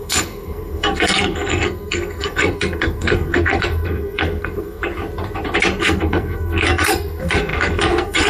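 Brass caps being handled and screwed back onto the service ports of a tankless water heater's isolation valves: a long run of small, irregular metallic clicks and scrapes.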